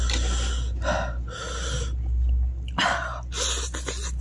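A person breathing hard through the mouth in a series of short hissing breaths, with one sharper gasp about three seconds in, as from the burn of king chilli.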